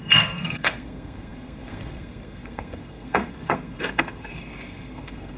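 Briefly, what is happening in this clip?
Metal kitchenware being handled.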